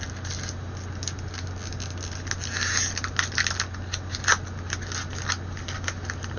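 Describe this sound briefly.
Foil Pokémon booster pack wrapper crinkling and crackling as it is worked and torn open by hand, many sharp irregular crackles and clicks, over a steady low hum.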